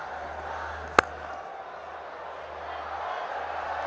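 A cricket bat strikes the ball in a single sharp crack about a second in, over a steady murmur of the stadium crowd.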